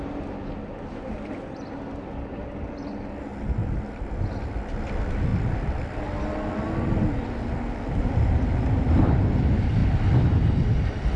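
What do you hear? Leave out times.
Wind rumbling on the camera microphone while riding a bicycle along a street.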